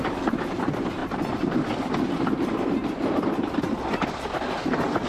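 Alpine slide sled running down the concrete track: a steady rolling rumble with many quick clicks over the track.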